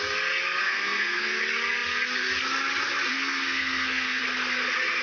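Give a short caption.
Heavy wind rush on the microphone at track speed over a Kawasaki Z750's inline-four engine, whose note slowly climbs in pitch under acceleration.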